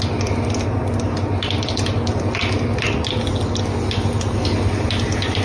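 Soft ghee scraped out of a bowl into a non-stick pan with a silicone spatula: faint scraping and scattered small clicks over a low steady hum.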